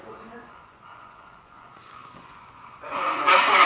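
A recording played back through a phone's small speaker: faint hiss at first, then about three seconds in a louder, hissy, voice-like sound lasting a second or so.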